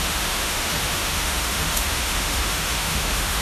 Soundscapes > Nature
Rain with distant thunder
lightning, rain, storm, thunder, weather